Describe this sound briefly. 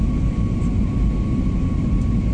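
Jet airliner cabin noise on descent, heard at a window seat: a steady low rumble of engines and airflow, with a faint high whine that slowly drops in pitch.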